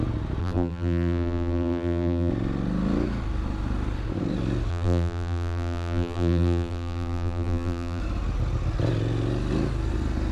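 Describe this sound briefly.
KTM 790 Adventure R's parallel-twin engine running as the bike is ridden over rocky singletrack, with occasional knocks and clatter from rocks under the wheels.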